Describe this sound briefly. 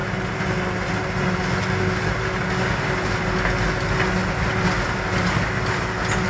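Claas Jaguar 840 forage harvester running steadily as it chops maize and blows it into a trailer, together with the engine of the Same Silver 100.4 tractor pulling the trailer alongside.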